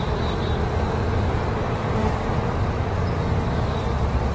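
Steady buzzing of many honey bees from a newly installed package, flying around an open hive.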